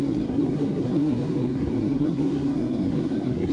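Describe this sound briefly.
Steady, loud engine and airflow noise inside the cabin of a Boeing 737-800 during its climb after takeoff, its CFM56-7B turbofans at climb power: a low even rumble with a faint high whine over it.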